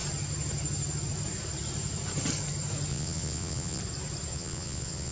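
Steady low mechanical hum, like an idling engine, with a constant high-pitched whine above it; a short click about two and a half seconds in.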